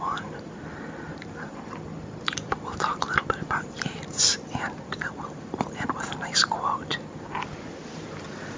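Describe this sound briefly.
Soft whispered talking, with sharp hissing s-sounds throughout.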